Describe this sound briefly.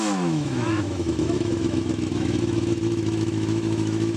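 Motorcycle engines run one after another.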